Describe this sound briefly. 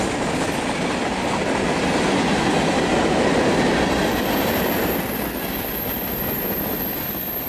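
Loaded freight cars of a long train rolling past close by: steel wheels rumbling and clattering on the rails in a steady, loud stream.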